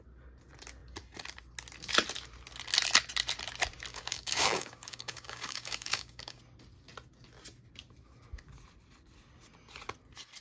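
Foil wrapper of a Pokémon TCG Silver Tempest booster pack being torn open and crinkled, the loudest rips about three and four and a half seconds in, followed by lighter crinkling as the pack is handled.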